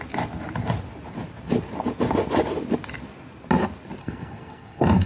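A knife cutting through a crumbly loaf of semolina bread, a run of soft scrapes and crackles, followed by two louder sharp knocks about three and a half and four and a half seconds in as the slice is worked free.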